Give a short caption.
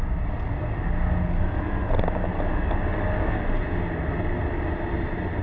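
2011 Subaru WRX's stock turbocharged EJ255 flat-four running under load on track, heard from inside the cabin along with tyre and wet-road noise.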